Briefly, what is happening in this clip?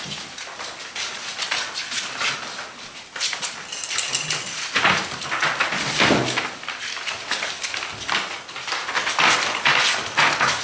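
Six-week-old Gordon Setter puppies at play.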